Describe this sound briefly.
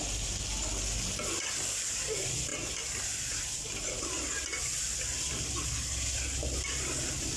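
Boiled beef frying in ghee and onion masala in a metal pot, a steady sizzle, while a metal spoon stirs through it with scattered clicks and scrapes against the pot.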